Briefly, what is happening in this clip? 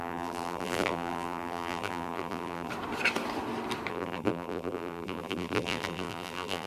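Unboxing handling noise: the action camera's clear plastic waterproof housing and mount knocking and scraping against the cardboard box insert, with scattered clicks and rustles and a few sharper knocks, over a steady background hiss.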